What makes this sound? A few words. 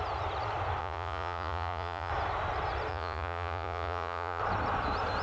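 jet engine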